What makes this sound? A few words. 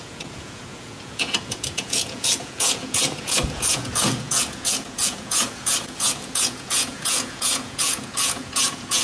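ratchet wrench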